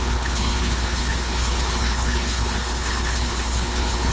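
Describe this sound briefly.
Vibratory bowl feeder running: a steady, deep electrical hum with the small tubes rattling in the bowl and along the feed track.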